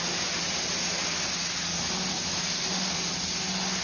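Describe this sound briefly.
Hot-water pressure washer jet spraying a concrete sidewalk: a loud, steady hiss.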